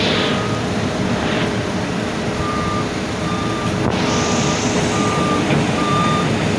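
Reversing alarm of heavy construction machinery beeping, one beep after about half a second and then a regular beep roughly every 0.8 seconds from two and a half seconds in. Under it runs the steady rumble of site machinery, and there is a sharp knock about four seconds in.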